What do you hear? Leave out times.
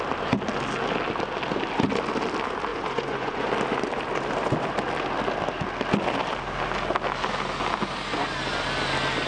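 A forklift's engine running with a steady low drone under a continuous rushing noise, with indistinct voices.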